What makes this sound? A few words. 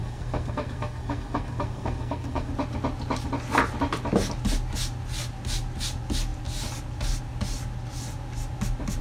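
pencil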